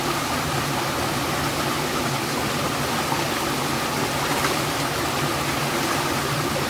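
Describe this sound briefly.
Shallow stream water flowing and trickling over rocks.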